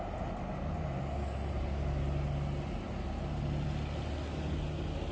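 Heavy diesel trucks and trailers driving past on a highway: a steady mix of engine drone and tyre noise from the passing traffic.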